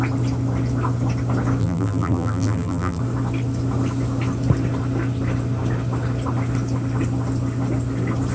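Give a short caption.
Aquarium equipment running.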